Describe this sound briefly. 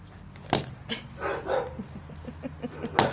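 Maine Coon cat eating dry kibble from a cup, crunching, with sharp knocks as it tips and lifts the cup with its head.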